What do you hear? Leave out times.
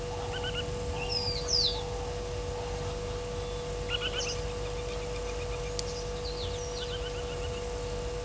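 Wild birds calling.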